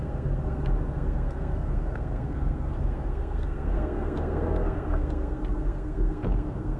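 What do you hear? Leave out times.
Car driving, heard from inside the cabin: a steady low rumble of road and engine noise, with the engine note rising and falling a couple of times as the car slows and picks up speed. A few sharp clicks cut through.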